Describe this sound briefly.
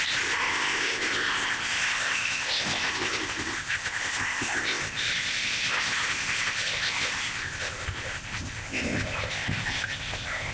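Water from a garden hose spraying against a van's front grille and condenser, splashing off the bumper and dripping onto wet concrete, with scattered clatters and splashes.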